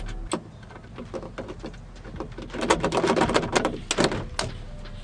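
Plastic headliner trim clip in a Honda Civic being pried loose by hand: a run of sharp plastic clicks and rattles, densest about two and a half to four seconds in.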